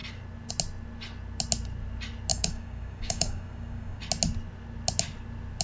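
Computer mouse button clicking about once a second, each click a quick press-and-release pair, as the points of a curve are placed one after another.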